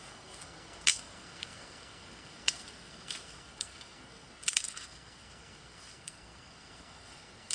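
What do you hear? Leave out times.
Scattered sharp clicks and snaps at irregular intervals over a steady background hiss.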